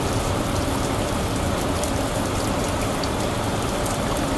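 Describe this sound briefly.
Steady rain falling.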